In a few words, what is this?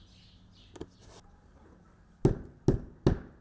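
meat mallet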